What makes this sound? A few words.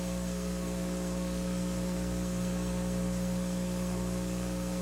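mains hum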